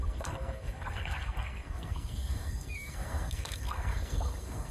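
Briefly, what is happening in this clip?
Small waves lapping gently on a sandy shore, with soft trickling and splashing of water at the edge.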